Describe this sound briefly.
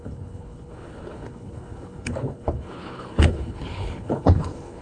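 Scattered knocks and thumps on a fishing boat's carpeted deck as a landed crappie is picked up and handled, over a low steady rumble of wind and water against the hull.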